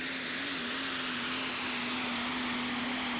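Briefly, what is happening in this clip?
Super stock diesel 4WD pulling truck running hard under load.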